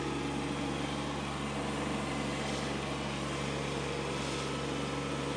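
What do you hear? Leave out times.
Kubota B2601 compact tractor's three-cylinder diesel engine running steadily, heard from the operator's seat.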